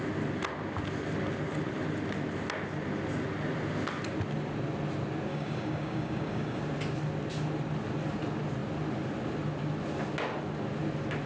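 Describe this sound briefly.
A machine running with a steady hum, with scattered sharp clicks and knocks over it.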